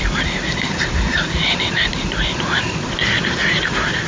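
A woman whispering numbers faintly under her breath as she counts.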